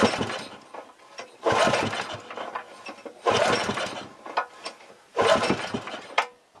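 Honda GX160 single-cylinder engine cranked four times on its recoil pull-start, about two seconds apart. Each pull is a second-long whir of rope and turning engine that never fires: cranking it over for a compression gauge test.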